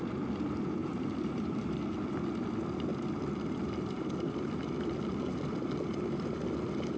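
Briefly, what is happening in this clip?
Water at a rolling boil in a glass electric kettle.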